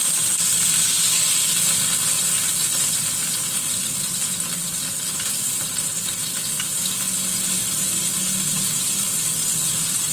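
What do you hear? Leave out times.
Pieces of beef patty sizzling in hot oil in a frying pan.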